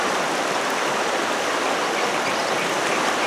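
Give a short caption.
Swollen, muddy river rushing steadily past the bank, with a few brief splashes as someone wades and works a woven scoop basket in the water.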